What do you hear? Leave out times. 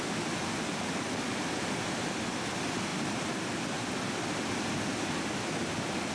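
Debris flow of muddy water and sediment rushing down its channel: a steady, loud rushing noise with no separate knocks standing out.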